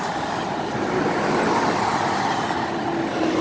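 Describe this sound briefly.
Busy freeway traffic of cars and semi-trucks passing below.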